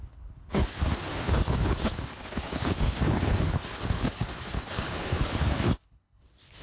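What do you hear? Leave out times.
Compressed-air blow gun hissing loudly in three blasts.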